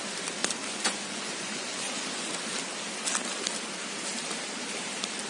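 Small wood fire crackling, a few sharp isolated pops over a steady hiss, with a brief rustle near the end.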